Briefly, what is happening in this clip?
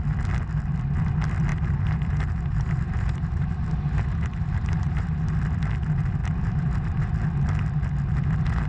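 Motor vehicle driving through a road tunnel: a steady, loud low rumble of engine and tyre noise, broken by many short thumps.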